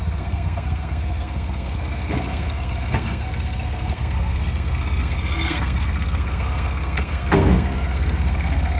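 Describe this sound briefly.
Tata Ace Gold pickup's engine running at a steady idle.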